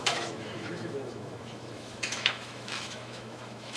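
Sheets of paper being slid and handled on a document camera, with short rustles about a quarter second in and again around two and a half seconds, over a steady low hum.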